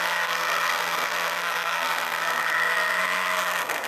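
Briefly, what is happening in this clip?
Small two-stroke nitro glow engine of an RC car running at a steady high pitch.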